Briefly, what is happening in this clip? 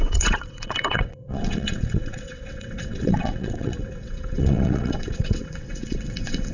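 Water sloshing and gurgling around a freediver at the surface.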